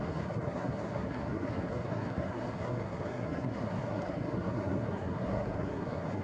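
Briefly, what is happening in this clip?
Sur-Ron X electric dirt bike's motor whining at a steady pitch at cruising speed, over wind and tyre noise.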